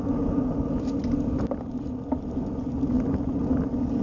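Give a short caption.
Wind and road noise on a road cyclist's action camera while riding.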